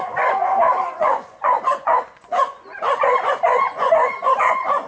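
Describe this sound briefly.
A large group of dogs barking, yipping and howling together, many voices overlapping in a continuous chorus.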